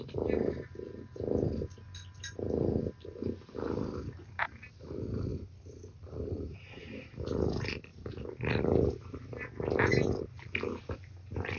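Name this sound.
cat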